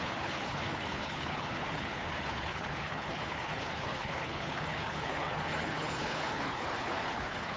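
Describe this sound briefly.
Steady road traffic noise with vehicle engines running.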